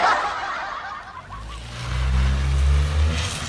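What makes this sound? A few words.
vehicle engine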